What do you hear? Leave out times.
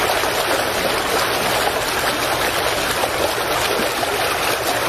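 Small waves lapping and sloshing against a dock, a steady, even watery wash with no pauses.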